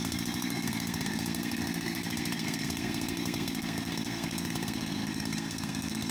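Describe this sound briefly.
Brand-new 49cc two-stroke scooter engine running steadily at a fast idle just after its first start, on choke. The idle stays high because the throttle cable is too tight to let the throttle return to idle.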